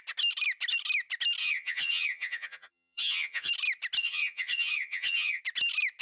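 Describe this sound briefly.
Francolins calling.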